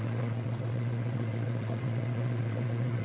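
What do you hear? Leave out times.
KitchenAid Superba KAWS850LT1 top-load washing machine spinning its basket.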